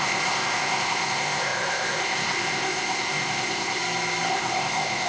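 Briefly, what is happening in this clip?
Sherline CNC mill cutting a 1-inch Delrin bar in simultaneous fourth-axis machining: a steady spindle-motor whine with the stepper motors whining in several tones that slowly rise and fall in pitch as the rotary axis and slides move together.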